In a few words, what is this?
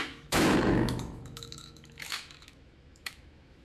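shotgun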